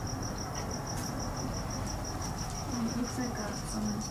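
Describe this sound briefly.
A steady, high-pitched insect trill, pulsing rapidly and evenly, with faint low voices murmuring a few times.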